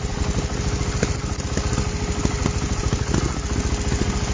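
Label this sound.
mountain bike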